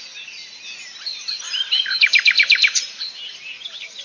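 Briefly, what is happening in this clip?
Songbirds singing.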